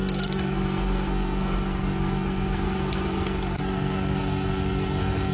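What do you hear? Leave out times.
Snap-on torque wrench tightening the rocker box bolts of a Harley Twin Cam engine to 20 foot-pounds.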